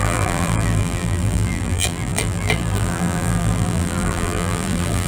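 Three sharp metal clinks in quick succession, a few tenths of a second apart, a little over one and a half seconds in, from the cylinder head, its nuts and hand tools being handled while the head goes onto a two-stroke scooter engine. A steady low rumble runs beneath.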